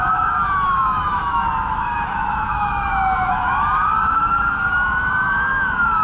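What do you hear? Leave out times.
Several emergency-vehicle sirens wailing at once, their overlapping tones rising and falling over and over.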